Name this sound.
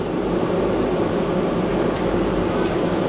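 factory machinery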